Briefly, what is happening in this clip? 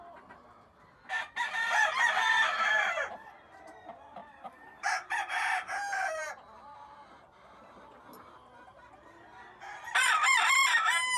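Roundhead gamecocks crowing.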